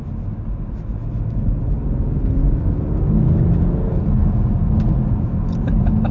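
BMW 440i Gran Coupe's 3-litre B58 turbocharged straight-six heard from inside the cabin while driving, over a steady low road rumble. About halfway through, the engine note climbs in pitch and grows louder as the car accelerates. A run of light ticks comes near the end.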